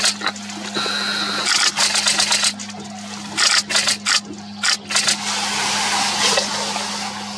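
Camera shutters firing in four rapid bursts of about ten clicks a second, over a steady low hum.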